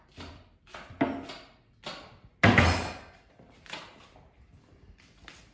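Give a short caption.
Kitchen knife chopping vegetables on a wooden chopping board.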